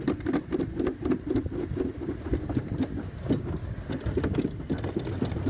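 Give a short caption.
Summer toboggan sled running fast down a stainless steel trough: a continuous rumble with many sharp clacks and rattles all the way through.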